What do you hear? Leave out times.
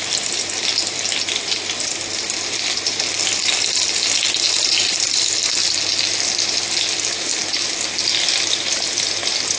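Crumbed garfish fillets shallow-frying in extra virgin olive oil in a stainless steel frying pan, crisped and nearly done: a steady sizzle with constant fine crackling that swells and eases a little a few times.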